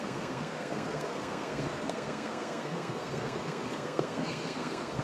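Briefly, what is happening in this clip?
Steady rushing outdoor background noise, even and unbroken, with a few faint clicks.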